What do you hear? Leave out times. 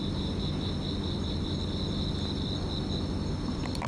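A high, steady insect trill, pulsing finely, over the low rumble of a bicycle rolling along the street.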